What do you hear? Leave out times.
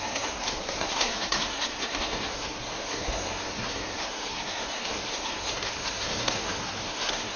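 Small dog panting rapidly in fear during a thunderstorm.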